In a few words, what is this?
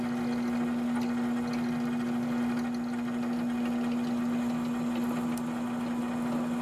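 drill press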